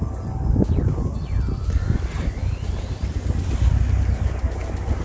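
Wind buffeting the microphone with a steady low rumble, and faintly behind it a whine that falls in pitch, then another that rises.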